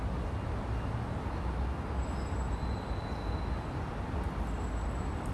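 Steady low outdoor background rumble, with a few brief faint high whistles in the middle.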